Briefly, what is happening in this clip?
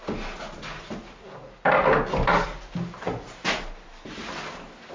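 A wooden kitchen base cabinet being handled and moved on a plank floor: irregular wooden knocks and bumps mixed with scrapes and shuffling as it is tilted, shifted and set down.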